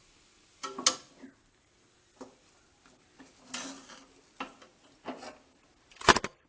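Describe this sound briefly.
Steel spatula scraping and knocking against a steel kadai and a steel plate as thick rice-and-coconut dough is scooped out: irregular clinks and short scrapes.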